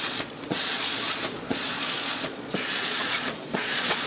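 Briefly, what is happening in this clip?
Factory machinery in an aluminium condenser-tube assembly line: steady mechanical noise.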